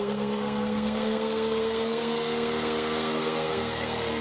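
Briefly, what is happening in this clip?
Pro stock diesel 4x4 pickup engine at full throttle under load, pulling a weight sled and held at steady high revs.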